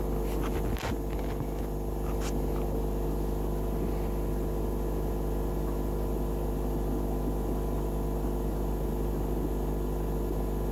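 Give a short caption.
Steady low electrical hum from running equipment.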